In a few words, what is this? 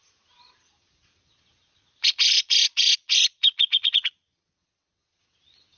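bulbul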